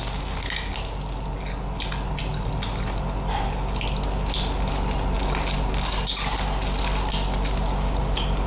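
Close-up eating of chicken feet in Thai-style sauce: wet chewing and crunching clicks come irregularly, over a steady low hum. The chicken feet are crunchy.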